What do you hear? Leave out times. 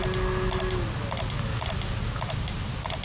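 Computer mouse button clicking, each click a quick press-and-release pair.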